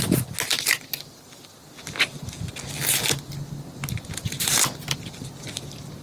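White paper stuffing slid and pulled out of the card slots of a crossgrain leather zip-around card case: crinkly paper rustles with soft handling taps, in a burst during the first second, then separate rustles about two, three and five seconds in.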